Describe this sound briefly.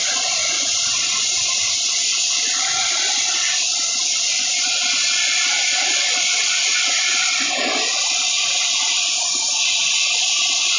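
Jet of water from a car-wash hose nozzle spraying against a car's tyre and wheel arch: a steady hiss.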